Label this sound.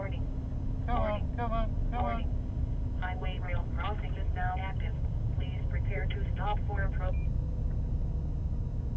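truck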